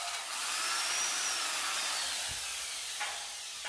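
Electric drill running under load, boring into the metal furring framing of a ceiling. Its motor whine wavers up and down in pitch, then it slows and stops near the end with a couple of sharp clicks.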